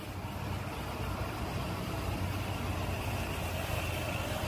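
Diesel engine of a double-decker coach bus running as the bus pulls away and drives past, a steady low hum with road and engine noise growing slightly louder.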